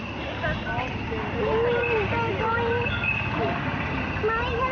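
Indistinct high-pitched voice talking over steady outdoor background noise.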